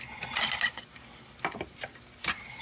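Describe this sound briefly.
A brush scrubbing inside a throttle body in quick, scratchy strokes.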